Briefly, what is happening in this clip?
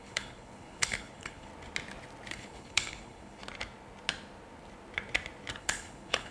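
Touch wall-switch panel being handled and its glass front panel fitted onto the base.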